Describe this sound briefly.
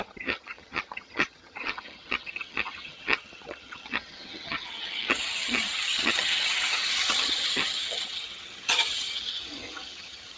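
Cooking at a propane grill: a quick run of sharp clicks and taps of utensils.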